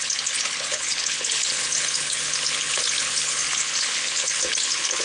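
Sliced onion rings sizzling in hot oil, a steady hiss with many small crackling pops.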